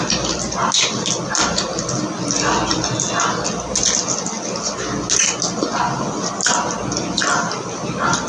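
Close-up wet chewing and mouth sounds of eating saucy shrimp and rice by hand, with scattered sharp lip smacks and finger sucks.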